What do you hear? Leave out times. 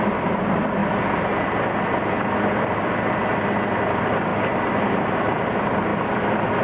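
Heavy diesel machinery running steadily: a dump truck's engine with its bed tipping up to unload concrete, together with a concrete paving machine, making an even din with a few steady hum tones.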